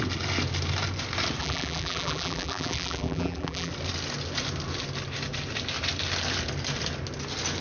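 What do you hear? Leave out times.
Thin plastic sheet crinkling and rustling in irregular crackles as it is snipped with scissors and handled around a wrapped roll.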